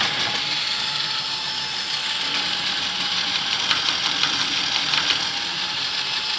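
Electric drill spinning a homemade plucker head, a 4-inch PVC cap fitted with cut tie-down-strap fingers, running steadily at speed.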